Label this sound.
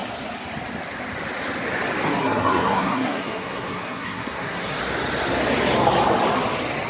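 traffic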